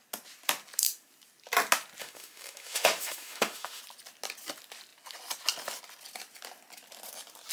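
Paperboard product box being unsealed and opened by hand: a sealing tab torn off, then the flap and lid lifted. It gives crinkling and tearing with a run of short taps and scrapes.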